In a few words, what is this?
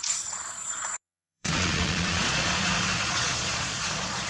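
ambient noise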